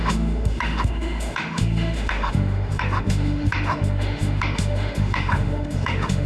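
Kitchen knife slicing a cucumber into rounds on a wooden cutting board: a sharp tap of the blade on the board about every three-quarters of a second, nine cuts in all.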